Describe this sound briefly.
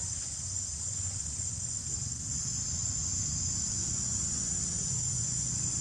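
Steady, high-pitched drone of insects, with a low steady rumble underneath and a few faint ticks.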